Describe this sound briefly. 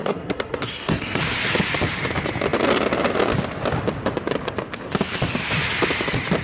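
Fireworks display in full flow: dense, rapid crackling and bangs of aerial shells.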